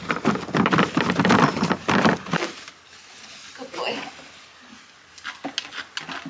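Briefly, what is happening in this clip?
Manure rake and scoop knocking and scraping on frosty ground while a paddock is poo-picked: many short, irregular thunks and scrapes.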